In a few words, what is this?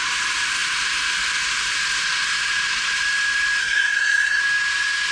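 jet engine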